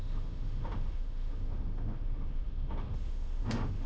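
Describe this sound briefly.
Cabin sound of an Iveco Crossway city bus on the move, with a steady low engine and road rumble and frequent rattles and knocks from the interior.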